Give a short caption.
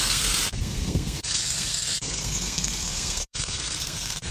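Whole octopus sizzling on a hot stone slab over a wood fire.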